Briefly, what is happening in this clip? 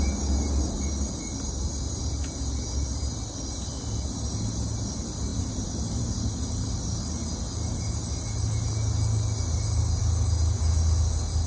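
Chorus of crickets and other insects trilling steadily at a high pitch.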